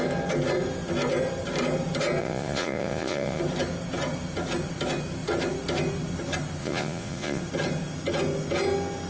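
Hand file scraping across the teeth of a steel band sawmill blade, in repeated short strokes about two a second, sharpening the teeth.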